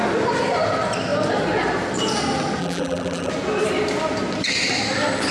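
Badminton rackets hitting a shuttlecock during a rally: sharp cracks, the loudest one late in, echoing in a large sports hall over a background of voices.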